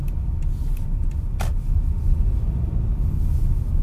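Steady low road rumble of a car driving, heard from inside the cabin, with a light click about one and a half seconds in.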